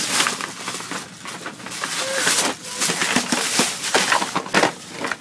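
Rustling and crinkling of gift wrapping paper being handled, in irregular bursts, with a sharp knock near the end.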